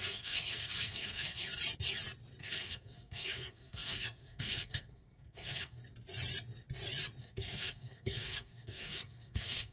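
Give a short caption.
Sharpening stone on the guide rod of a Sytools Beast knife sharpening system, scraping along the edge of a clamped chef's knife.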